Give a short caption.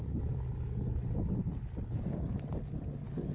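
Wind buffeting the microphone, with the steady low hum of a power wheelchair's drive motors as it drives across grass.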